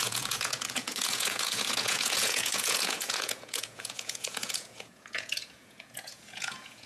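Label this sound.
plastic bag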